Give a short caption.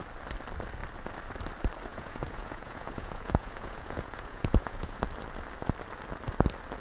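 Heavy rain falling on a tent and tarp: a steady hiss with scattered louder drops tapping close by.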